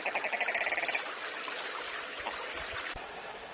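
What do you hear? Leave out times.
Willow ptarmigan calling.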